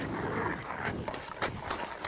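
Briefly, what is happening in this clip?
Hockey skate blades scraping and carving on the ice as the skater sculls, blades kept on the ice and pushed out and in, with many sharp clicks of edges and stick on the ice.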